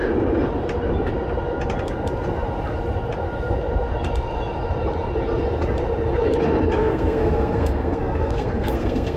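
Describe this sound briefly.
Electric commuter train running on the rails, with wheel and rail-joint clatter and a motor whine that slides down in pitch.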